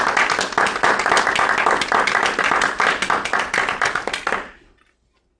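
Hands clapping in a quick, steady run that stops about four and a half seconds in.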